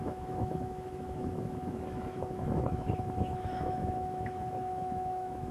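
Heavy cargo-lifting machinery: a steady mid-pitched tone over a low engine rumble and scattered knocks and clanks as the ship's crane lowers a railcar onto a multi-axle trailer.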